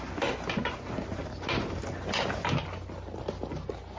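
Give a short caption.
A small sewn fabric backpack being handled and turned right side out through its zipper.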